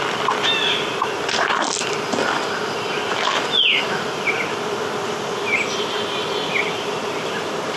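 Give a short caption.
Birds calling outdoors: several quick downward-sliding calls and scattered chirps over a steady low buzz.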